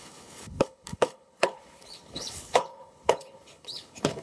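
A heavy wooden carpenter's mallet strikes timber in six sharp knocks, irregularly spaced in pairs. Each knock has a short ringing note.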